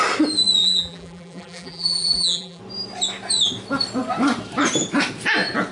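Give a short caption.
Young puppies barking and yipping in play, in quick runs of short barks.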